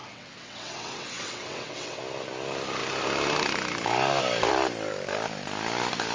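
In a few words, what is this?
dirt bike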